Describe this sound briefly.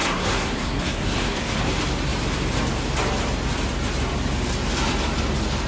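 Waste circuit board (PCB) recycling line running: a steady, dense mechanical noise with a low hum underneath.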